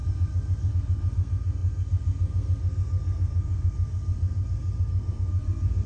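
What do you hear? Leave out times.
Race car engine idling with a lumpy, even beat, heard loud inside its stripped cabin, with a steady high whine over it.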